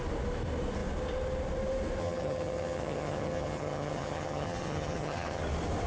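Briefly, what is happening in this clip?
Tokyo Metro 02 series subway car running, heard from inside the car: the whine of its Toshiba IGBT-VVVF inverter drive over the low rumble of the wheels on the track.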